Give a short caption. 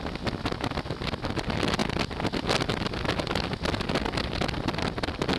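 Loud, steady wind rush and buffeting on the microphone of a motorcycle riding at about 90 km/h, with engine and road noise underneath.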